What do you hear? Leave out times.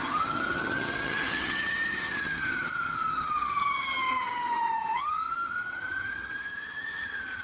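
Emergency sirens on the street.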